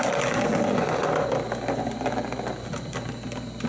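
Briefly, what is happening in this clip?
A plastic ball clattering around the Turbo Scratcher's plastic track as a cat swats it.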